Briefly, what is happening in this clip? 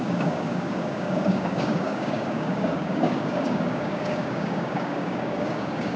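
CKD Tatra tram passing close by on curved track, its steel wheels clattering over the rails and points.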